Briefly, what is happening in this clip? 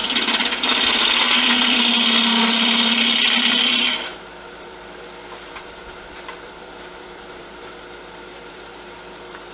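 Grizzly wood lathe spinning a bowl blank at 1,000 RPM while a round cutter scrapes the bottom face in several passes, a loud scraping cut over the lathe's steady hum.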